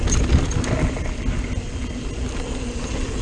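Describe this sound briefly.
Mountain bike riding along a dirt singletrack.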